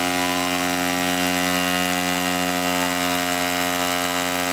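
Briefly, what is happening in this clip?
Gas-engine hybrid multirotor hovering: its 60 cc petrol engine and spinning propellers make a loud, steady drone that holds one pitch.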